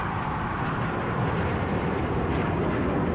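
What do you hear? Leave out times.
Jet noise from KAI T-50 trainer jets flying past.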